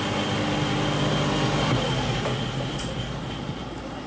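Newly rewound single-phase electric motor running on test at full speed with a steady hum. About two seconds in there is a sharp click and the hum stops, as if it is switched off, leaving a softer whir as it spins down.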